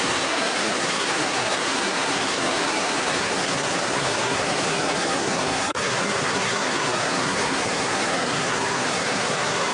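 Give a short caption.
Mountain torrent rushing steadily and loudly close by, an even wash of water noise.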